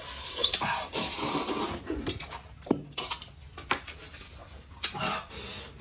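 Loud slurping and chewing of noodles eaten with chopsticks from a paper cup, in several bouts, with a sharp click about two and a half seconds in.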